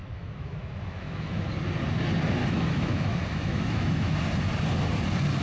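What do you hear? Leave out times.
Southwest Boeing 737 jet engines at takeoff thrust.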